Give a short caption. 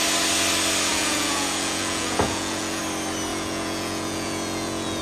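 Makita plunge router with an 11 mm bit cutting a groove 11 mm wide and 11 mm deep into the edge of an engineered-wood panel, guided along a jig: a steady high motor whine with cutting noise.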